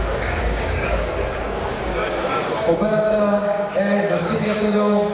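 A low rumble and hall noise, then about halfway through a ring announcer's voice over the arena PA, drawn out in long held vowels as he calls the decision of the bout.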